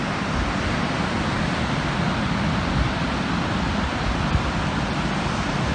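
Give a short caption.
Steady wash of breaking ocean surf, with wind gusting on the microphone as a low, uneven rumble.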